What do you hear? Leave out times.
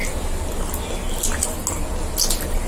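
Two people chewing pizza: scattered wet smacks and clicks.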